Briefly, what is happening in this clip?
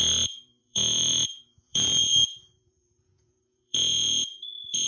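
EST Genesis weatherproof fire alarm horn sounding the temporal-3 evacuation pattern.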